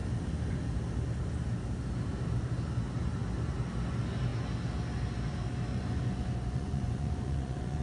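Steady low hum and rumble of reef aquarium equipment: pumps and circulating water. A faint steady whine joins about halfway through.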